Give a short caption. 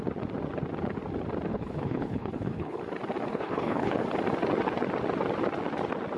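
Mondial Turbo Force 8 desk fan running at top speed with a four-blade propeller in place of its eight-blade one.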